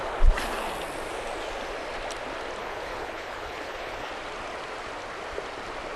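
A spinning rod is cast about half a second in, making one sharp thump and swish. After that, shallow river water runs steadily over gravel.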